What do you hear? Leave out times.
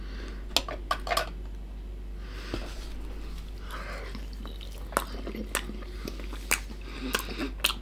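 A person biting into and chewing a soft pastry snack pocket filled with minced meat and barley, with scattered short mouth clicks.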